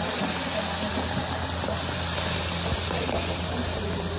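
Water poured from a large metal jug into a big pot of coarse rice, then a ladle stirring the wet rice, with a few light knocks of the ladle against the pot.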